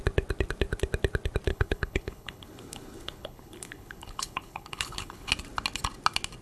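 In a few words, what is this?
vinyl figure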